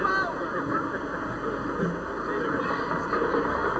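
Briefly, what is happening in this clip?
Crowd of spectators chattering together along a street, a steady hubbub with no single voice standing out. Several short high tones break through it at intervals.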